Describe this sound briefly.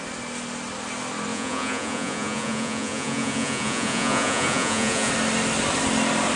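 Boeing 737 airliner's twin jet engines at climb power just after takeoff: a steady roar with a low drone, growing louder as the aircraft climbs nearer.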